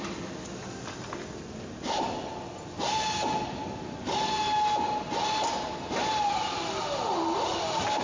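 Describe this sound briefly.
Clicks and knocks of hand-tool work on the aluminium skin of a Lancaster bomber's rear fuselage, coming irregularly.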